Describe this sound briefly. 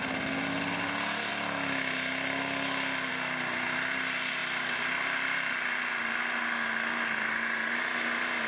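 Competition pulling tractor's engine running flat out as it drags the weight sled down the track, a steady, loud engine note.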